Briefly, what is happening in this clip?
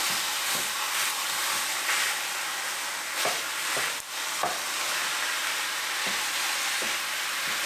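Raw ground breakfast sausage sizzling in a hot cast-iron skillet.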